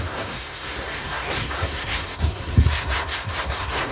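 A rag wet with acetone rubbing over the inside of a metal Kennedy tool box drawer: a steady scrubbing rub that swells and fades with the strokes, wiping out old glue residue.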